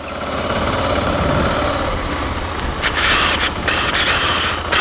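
Motorcycle engine running at low revs, swelling in over the first second and then holding steady.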